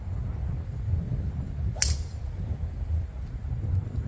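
TaylorMade SIM driver striking a golf ball off the tee: one sharp, ringing crack about two seconds in. Under it runs a steady low rumble of wind on the microphone.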